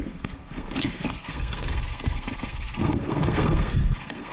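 Wind buffeting the microphone in gusts, with a few sharp knocks and clicks of handling, about a second in and again near four seconds.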